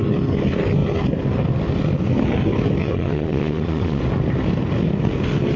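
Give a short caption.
Keeway XDV250 250cc scooter running steadily while cruising down a straight road, with wind noise on the microphone.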